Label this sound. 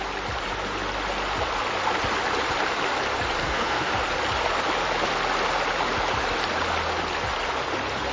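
water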